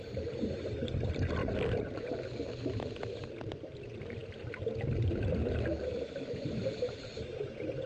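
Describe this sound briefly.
Scuba regulator breathing heard underwater.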